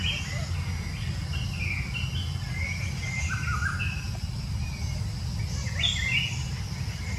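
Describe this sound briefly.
Short high chirping animal calls in scattered clusters, over a steady low rumble.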